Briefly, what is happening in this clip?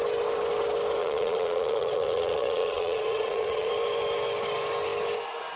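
Huina radio-controlled dump truck's small electric motor and plastic gearbox whining steadily as it drives through sand. The pitch and level jump abruptly several times.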